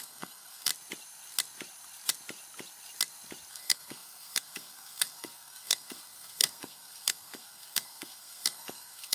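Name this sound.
blowtorch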